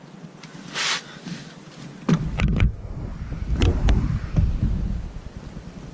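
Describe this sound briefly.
Handling noise as a scoped rifle is picked up and brought to the shoulder inside a fabric hunting blind.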